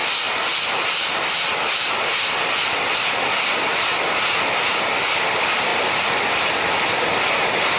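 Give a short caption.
Steady rushing hiss of the air jet that keeps the marbles floating.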